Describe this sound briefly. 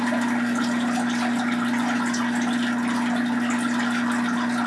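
Steady background hum with a constant low tone over an even hiss, unchanging throughout.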